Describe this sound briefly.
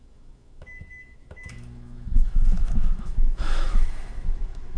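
GE Profile Advantium oven-microwave control panel beeping as its buttons are pressed.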